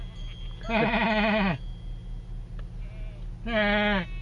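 Goats bleating: two long, quavering bleats, about a second in and again near the end, with a fainter short one between, over a steady low hum.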